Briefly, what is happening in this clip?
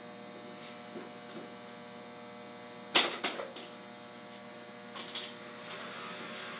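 Steady electrical hum of equipment in an electrical room.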